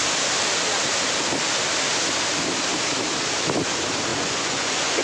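Dhuandhar Falls on the Narmada River heard close up: a loud, steady rush of white water pouring over marble rocks into the gorge.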